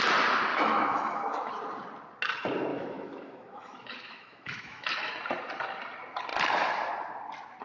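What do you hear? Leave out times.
Ice hockey goalie drill.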